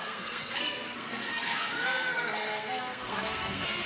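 Basketball arena sound during live play: a ball dribbled on the hardwood court amid a steady mix of crowd and player voices.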